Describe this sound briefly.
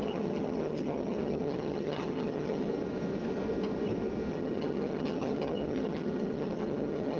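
Loud, steady running noise of a train at speed, heard from inside the carriage.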